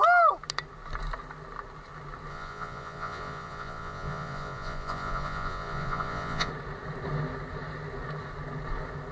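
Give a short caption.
Riding noise from a mountain bike on a dirt forest track: a steady rolling, rattling hum throughout.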